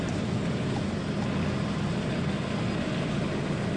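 Mitsubishi Fuso Fighter truck's diesel engine running steadily, heard from inside the cab as a low, even drone.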